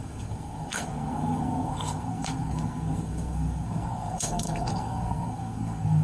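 Four sharp, short clicks, spaced unevenly, from handling a metal lipstick tube and a plastic spatula while lipstick is scooped out of the tube, over a faint steady hum.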